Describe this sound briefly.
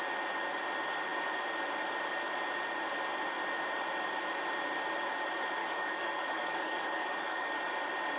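Steady cabin noise in the cockpit of an Eclipse 500 very light jet on approach: its twin Pratt & Whitney Canada PW610F turbofans and the airflow make a constant rush with a steady high whine over it.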